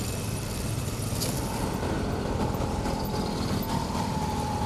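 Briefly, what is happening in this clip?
Road traffic: small-engined motorcycles and auto-rickshaws, with cars, running and passing steadily.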